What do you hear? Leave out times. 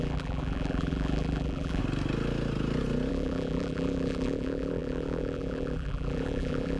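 Enduro motorcycle engine running under load close to the microphone as the bike rides a snowy trail.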